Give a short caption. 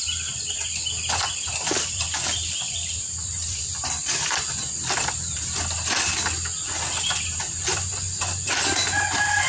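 Oil palm harvesting sickle (egrek) on a long pole working high in a palm's crown.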